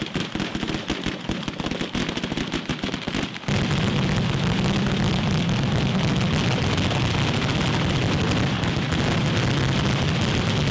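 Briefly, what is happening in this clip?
Italian ground firecracker battery (batteria) going off: a rapid, uneven chain of firecracker bangs.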